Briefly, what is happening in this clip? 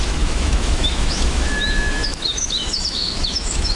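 Birds singing in a palm grove.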